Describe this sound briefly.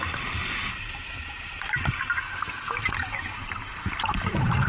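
A scuba diver breathing through a regulator underwater.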